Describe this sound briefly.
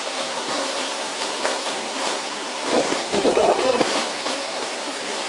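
Storm wind and rough sea running as a steady rush.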